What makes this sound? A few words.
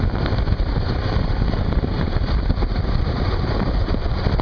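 moped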